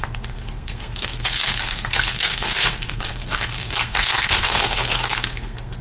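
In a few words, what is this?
foil wrapper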